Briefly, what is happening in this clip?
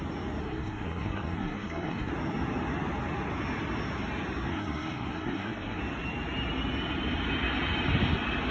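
Airbus A380's four jet engines during a landing and rollout. The steady engine noise grows.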